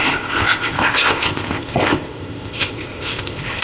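Home pregnancy test wrappers crinkling and tearing as they are ripped open by hand: a run of short crackles, the loudest about two seconds in.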